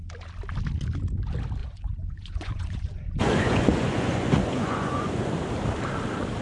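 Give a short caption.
Breaking surf and foaming white water washing around a kayak as it is paddled out through the waves, with wind buffeting the microphone.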